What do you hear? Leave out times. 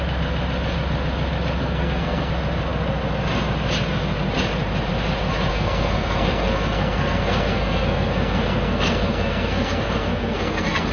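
EMD SW1200 switcher's V12 EMD 567 diesel engine running at low throttle, growing louder as the locomotive draws near and passes with loaded centerbeam lumber flatcars.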